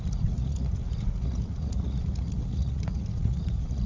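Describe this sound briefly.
Log fire burning: a steady low roar of flames with irregular sharp crackles and pops from the burning wood.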